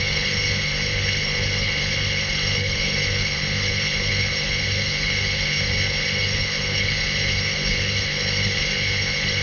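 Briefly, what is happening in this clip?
Old refrigerator running with its compressor on: a steady electrical hum and buzz with a slow, even throb in the low hum.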